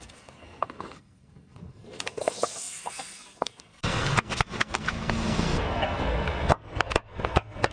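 A car tyre slowly rolling over and crushing small objects on asphalt, in several short clips that change abruptly. There are crackles, cracks and crunches as a food carton, rubber toys and a gel-filled toy are flattened, and the car rumbles low under them.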